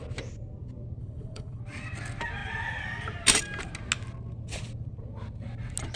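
A rooster crowing once in the background, lasting about a second and a half near the middle, over a steady low hum. Just after it comes a sharp click, the loudest sound, then a few lighter clicks of metal tools working at the printer's springs and frame.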